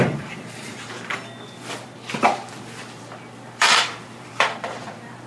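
A handful of short knocks and clicks from handling things at close range, the sharpest and loudest about three and a half seconds in, with low room tone between them.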